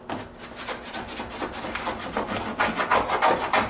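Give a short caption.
A small metal punch rubbed rapidly back and forth over a card template taped against a car body panel, tracing the cut edge of the metal onto the card. Quick scratchy strokes come in two runs.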